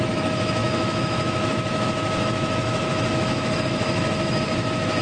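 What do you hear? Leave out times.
Light helicopter in flight, heard from inside its cockpit: a steady, loud rotor and engine drone with a constant high whine on top.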